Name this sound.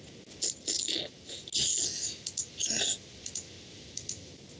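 computer mouse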